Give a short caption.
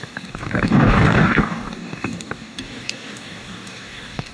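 Scuba diver breathing through a regulator underwater.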